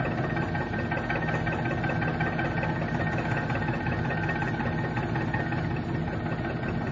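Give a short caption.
Vertical milling machine running.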